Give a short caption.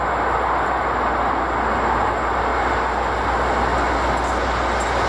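V/Line N class diesel locomotive hauling a passenger train rolls past.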